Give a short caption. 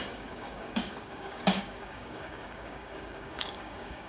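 Someone chewing a mouthful of spaghetti in cream sauce close to a clip-on microphone.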